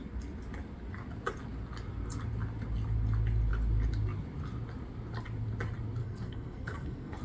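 A dog chewing a Whimzeez chew treat: irregular clicks and crunches of teeth on the treat. A low rumble rises for a second or two around the middle.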